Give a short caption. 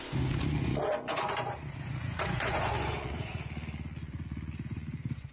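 Dirt bike engine running and pulling away, its pulsing note slowly getting fainter.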